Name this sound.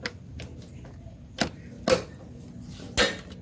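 ratchet wrench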